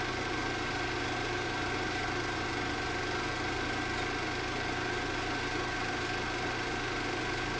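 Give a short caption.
16mm film projector running: a steady mechanical whir with a constant high whine over a low hum.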